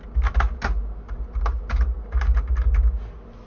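Typing on a computer keyboard: about a dozen irregular key clicks, each with a dull low thump, a reply comment being typed.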